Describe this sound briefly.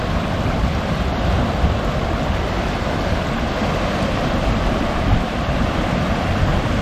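A four-wheel drive wading across a shallow, rocky river.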